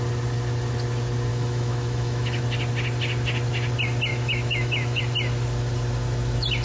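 A songbird singing a quick run of about a dozen short high notes, the second half of them slurring downward, followed a little later by a couple of quick chirps, over a steady low hum.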